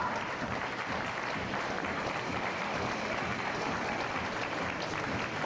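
Theatre audience applauding steadily at the end of a stage illusion.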